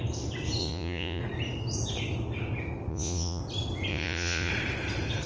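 Several birds calling back and forth in the trees, a busy overlapping mix of short chirps and whistled notes, with one longer harsh, rasping call about three and a half seconds in. A low steady rumble runs underneath.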